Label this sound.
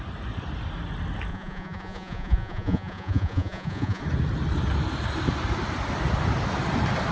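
truck engine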